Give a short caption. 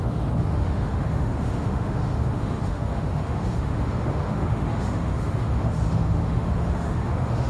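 A steady low rumbling drone with faint humming tones in it. It is an unexplained noise that seems to come from one direction.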